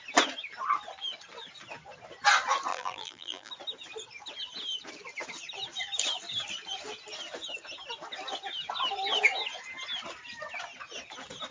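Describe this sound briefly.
A flock of young heritage chickens clucking and chirping continuously as they feed at a trough. A few sharp knocks stand out among the calls.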